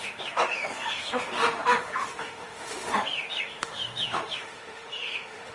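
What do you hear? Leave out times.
Flock of young Rhode Island Red pullets peeping and clucking: many short, high chirps that fall in pitch, overlapping one another, with a few sharp knocks among them.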